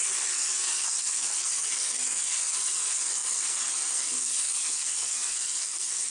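Peeled garlic cloves sizzling as they are dropped by the handful into hot sesame oil; a loud, steady frying hiss that eases slightly toward the end.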